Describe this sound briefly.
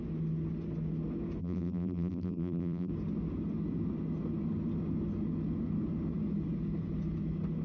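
Jet engines of a Boeing 737 airliner heard from inside the cabin: a steady drone with a strong low hum running through it.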